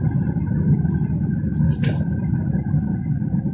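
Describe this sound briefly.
Steady low background rumble.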